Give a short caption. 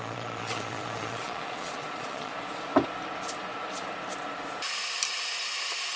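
A metal spoon mixing rice in a glass bowl.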